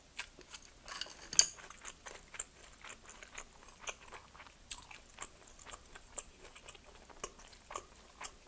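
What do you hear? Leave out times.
Close-miked eating: wet chewing of jajangmyeon and glass noodles and crunching of kimchi, in many small clicks.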